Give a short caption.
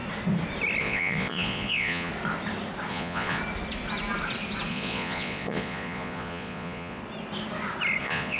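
Birds chirping throughout.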